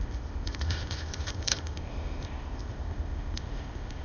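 Paint brush dabbing and spreading adhesive on hot tub vinyl, giving a cluster of small sharp ticks and scratches about a second in and one more later, over a steady low hum.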